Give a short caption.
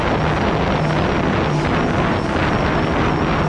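Bass boat's outboard motor running steadily at speed across open water, a low engine hum under heavy wind buffeting the microphone and water rushing off the hull.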